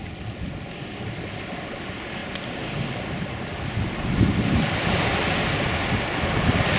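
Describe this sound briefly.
Small ocean waves washing up onto a sandy beach.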